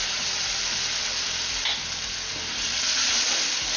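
Hot water sizzling and hissing as it hits semolina roasted in ghee in a non-stick pan. There is a sharp click a little under two seconds in and a louder burst of sizzling around three seconds in, and a spatula stirs the bubbling mixture near the end.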